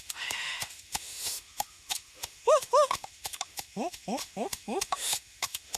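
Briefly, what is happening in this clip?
Pestle pounding in a wooden mortar: a run of quick, uneven knocks with several short squeaky, pitched sounds among them.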